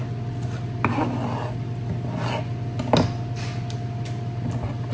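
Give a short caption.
Kitchen knife cutting tomatoes on a plastic cutting board: scattered soft knocks of the blade on the board.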